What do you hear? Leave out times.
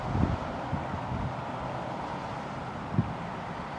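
Wind buffeting the microphone in irregular low gusts, over a steady outdoor background rumble.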